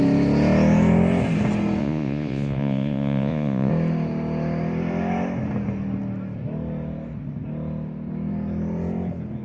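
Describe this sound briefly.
Car engine on an autocross course, revving up and dropping back again and again as the car accelerates and slows between the cones.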